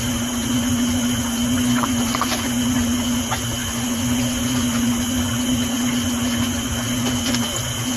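Steady low electrical hum, with a few faint rustles and clicks of clothing being pulled off.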